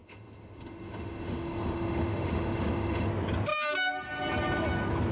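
A Class 37 diesel locomotive's engine running and growing louder. About three and a half seconds in its horn gives one short, loud blast, then the engine carries on.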